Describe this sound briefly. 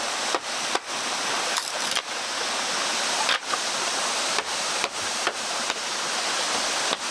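Steady rush of a rocky mountain stream.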